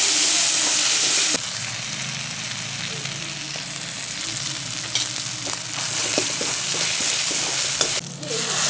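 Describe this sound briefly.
Food sizzling as it fries in a metal wok, stirred and scraped with a slotted metal spatula.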